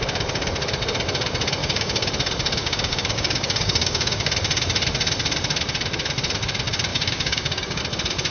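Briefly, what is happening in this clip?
Allen Models Fitchburg Northern, a 7.5-inch gauge live steam 2-6-0 locomotive, running steadily under way, its exhaust beats coming in a fast, even rhythm.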